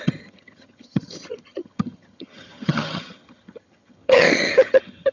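Scattered sharp knocks and thumps from people playing basketball on the court. About four seconds in comes a loud rush of breathy noise with short voice sounds in it.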